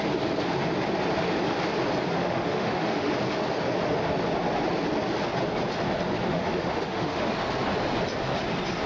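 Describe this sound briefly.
MBTA Red Line subway train running close past the platform.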